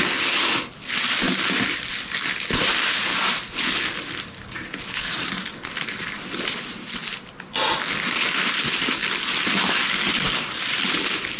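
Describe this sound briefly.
Fabric and plastic rustling as a cloth helmet bag is handled and opened.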